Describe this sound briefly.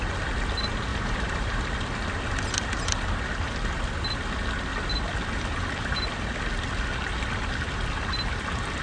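Shallow stream water running in a steady trickle.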